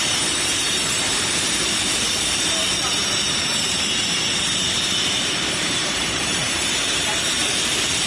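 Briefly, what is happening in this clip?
HY-1300ZST paper slitter running steadily, slitting kraft paper and rewinding it into narrow rolls: a continuous, even mechanical noise from the rollers and moving paper web.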